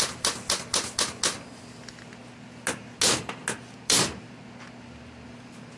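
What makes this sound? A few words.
hammer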